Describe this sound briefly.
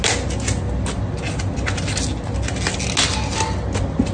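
Crisp, irregular snaps and cracks of leaves and stalks being broken off a raw cauliflower head by hand.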